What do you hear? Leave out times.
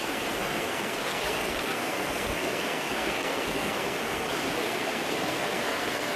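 Wide, shallow river flowing fast over a gravel bed: a steady rush of moving water with no breaks or changes.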